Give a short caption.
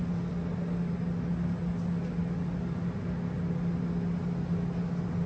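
Steady machine hum of restaurant kitchen equipment: a constant low-pitched tone over an even whooshing hiss, unchanging throughout.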